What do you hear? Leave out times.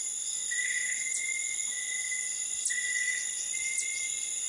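Philippine tarsier calling.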